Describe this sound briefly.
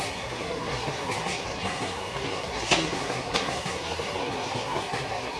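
Freight train wagons rolling past at a level crossing: a steady rumble and rail hiss, with irregular wheel clicks over the rail joints.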